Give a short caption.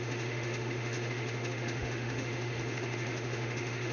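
Wood lathe running steadily with a long drill bit spinning in a headstock drill chuck, boring lengthwise into a turned wooden chair spindle fed onto it by hand. A constant low motor hum under an even whirr, with no change in speed.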